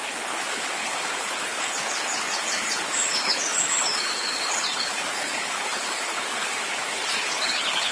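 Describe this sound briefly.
Steady rush of flowing water, with small birds chirping and giving fast trills over it again and again.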